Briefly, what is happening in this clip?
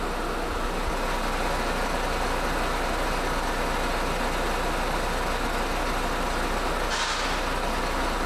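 Pindad Anoa armoured personnel carrier's diesel engine idling steadily, a low even hum.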